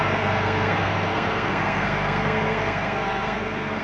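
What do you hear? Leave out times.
Massey Ferguson 385 tractor's four-cylinder diesel engine running steadily under load while pulling a laser land leveler.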